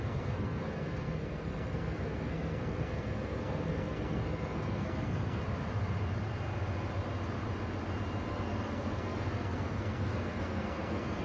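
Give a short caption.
Steady, loud engine-room machinery drone with a constant low hum, from auxiliary machinery running while the main engine stands stopped with its scavenge doors open for inspection.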